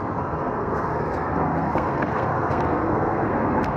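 Steady rush of city street traffic, cars passing on the road alongside.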